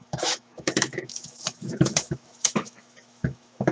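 Hands handling and tearing open a sealed trading-card hobby box: irregular crinkling and rustling of its wrapping and cardboard, with short sharp snaps.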